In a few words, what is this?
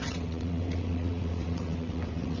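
snack packets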